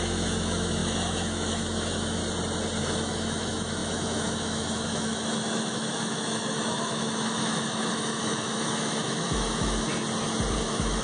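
Steady rushing noise of fire hose streams spraying in a fog pattern, over the steady drone of an engine running the pump. The low drone drops away about halfway through.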